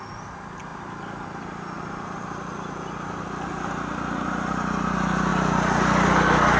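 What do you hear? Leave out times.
A steady high-pitched insect drone with a few faint chirps.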